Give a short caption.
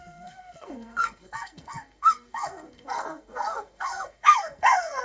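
Four-week-old puppies whining and yelping: one drawn-out whine that slides down in pitch.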